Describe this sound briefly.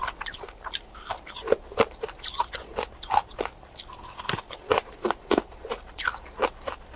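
Close-miked chewing of crushed ice: a rapid, irregular stream of sharp, crisp crunches and crackles as the ice pieces break between the teeth.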